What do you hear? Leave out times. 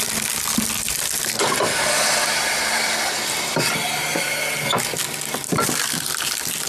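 SNIK water-hydraulic wood splitter driven by a pressure washer: the washer's motor hums steadily while the ram drives logs onto the wedge several times, with loud stretches of wood creaking, cracking and splintering as the logs split apart.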